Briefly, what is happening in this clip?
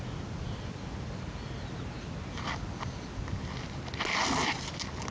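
Steady wind rumble on the microphone.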